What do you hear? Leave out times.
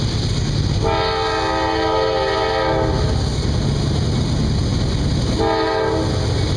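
Norfolk Southern diesel freight locomotive's air horn sounding for a road crossing.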